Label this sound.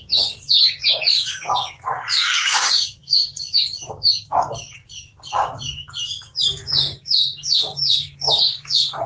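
bird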